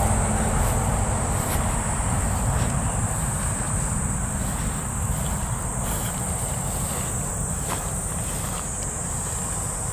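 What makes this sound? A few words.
insects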